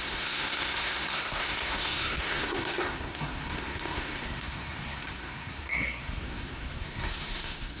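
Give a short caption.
Vegetables sizzling on a hot teppanyaki steel griddle, with the clicks and scrapes of metal spatulas on the plate.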